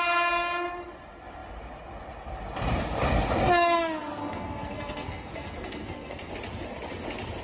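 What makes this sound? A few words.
train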